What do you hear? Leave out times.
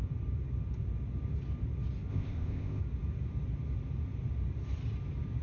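Steady low roar inside the cabin of a Boeing 737 airliner descending to land: engine and airflow noise.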